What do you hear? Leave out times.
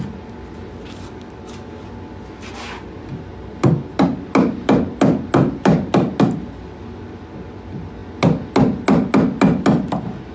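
A mallet tapping a carving gouge into a birch log to hollow out a bowl.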